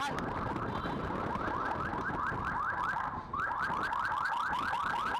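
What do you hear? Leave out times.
Heavy wind buffeting on a bike-mounted camera's microphone while riding at speed.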